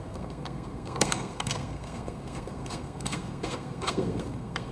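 Small precision screwdriver turning a screw into a battery plate, giving faint, irregular clicks and ticks.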